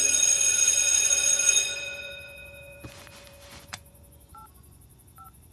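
An electric bell rings steadily and cuts off about two seconds in. Later, two short two-tone beeps about a second apart: mobile phone keypad dial tones as a number is dialled.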